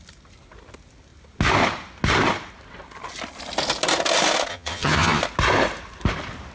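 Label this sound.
shotgun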